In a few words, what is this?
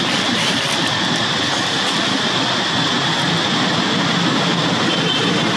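dry leaves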